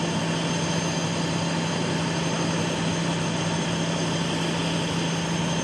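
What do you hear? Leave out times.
Fire engine idling: a steady engine drone with a constant low hum that does not rise or fall.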